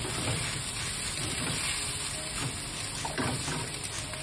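Cold leftover rice frying on high heat in a stainless steel skillet: a steady, soft sizzle, with a few faint scrapes as a spatula turns the rice through the pan.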